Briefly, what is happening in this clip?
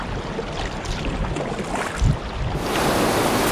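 River water running over a block ramp.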